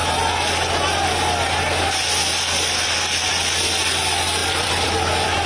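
Police water cannon spraying into a crowd of protesters: the rushing hiss of the water jet mixed with the crowd's shouting, over a low steady hum.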